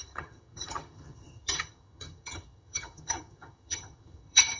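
A metal spoon clicking and scraping against a ceramic bowl as marinated straw mushrooms are stirred. The light clicks come irregularly, about two to three a second, with the loudest near the end.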